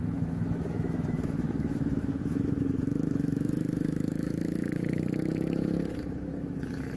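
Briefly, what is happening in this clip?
Motorcycle engine running under way, with road and wind noise.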